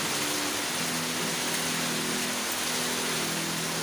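A steady hiss with low, held droning tones coming in about a second in, from a television programme's soundtrack played through a speaker.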